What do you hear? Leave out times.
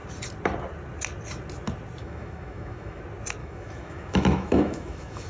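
Scissors cutting twine: a few light clicks.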